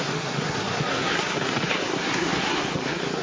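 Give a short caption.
Street ambience: a steady wash of traffic noise from passing motorbikes and vehicles, with voices talking in the background.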